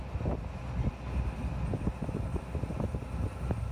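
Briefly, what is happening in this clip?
Diesel locomotive engine running steadily as the train pulls away and gathers speed.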